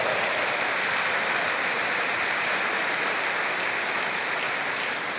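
Spectators in a sports hall applauding a just-won table tennis point. The applause holds steady and eases off near the end.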